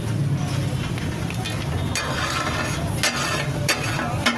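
Flat metal spatula chopping tomatoes and onions on a steel tawa griddle. It makes scraping sounds, then several sharp metal-on-metal clanks in the second half, over a steady low hum.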